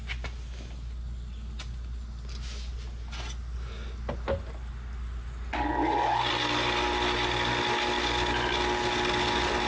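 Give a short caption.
Small benchtop wet tile saw: a few light handling clicks.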